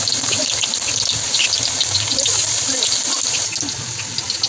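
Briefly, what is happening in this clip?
Hot oil sizzling with a steady hiss and many scattered crackles as battered cauliflower florets deep-fry; the sound breaks off and resumes abruptly a few times.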